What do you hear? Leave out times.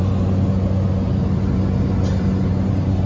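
Small propeller aircraft's engine droning loudly and steadily, heard from inside the passenger cabin.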